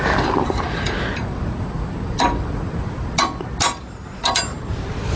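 Footsteps on gravel, with four sharp clicks in the second half and a low thump near the end.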